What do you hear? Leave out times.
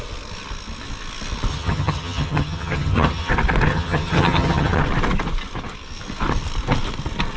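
Mountain bike ridden along a dirt trail: a continuous noisy rush of tyres and rushing air, broken by many short knocks and rattles from the bike over rough ground.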